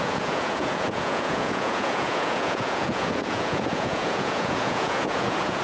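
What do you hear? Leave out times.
Ocean surf breaking and washing up the beach, a steady rushing hiss, with wind buffeting the microphone.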